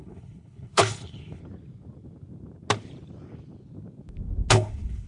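Three sharp shots about two seconds apart, each with a short ringing tail, the third the loudest, followed by a low rumble.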